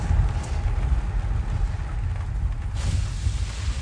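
Loud, continuous deep rumble with a hiss over it that grows louder about three seconds in, a rumbling, storm-like soundtrack effect.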